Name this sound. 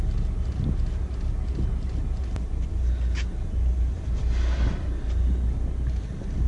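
boat engine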